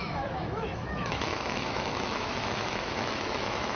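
A string of firecrackers going off in a rapid, continuous crackle that sets in about a second in and cuts off suddenly near the end, with crowd voices before it starts.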